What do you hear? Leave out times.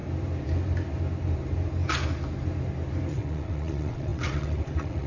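A steady low hum, with a few soft clicks.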